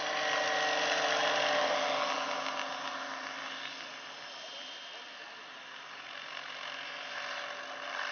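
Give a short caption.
Electric drive and rotors of a large-scale RC AS-350 Ecureuil model helicopter (2.5 m rotor) in flight: a steady whine over a rotor hum.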